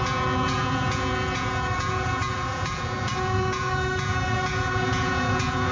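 A celebrating crowd blowing many horns in long, overlapping held tones at several pitches over a steady drumbeat of about two beats a second.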